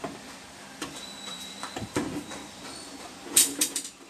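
Hands working inside the plastic casing of a diamond dermabrasion machine, making a series of clicks and knocks as parts are handled and fitted, the sharpest pair of clicks near the end.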